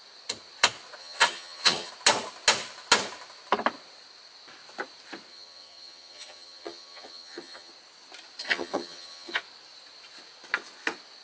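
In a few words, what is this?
hammering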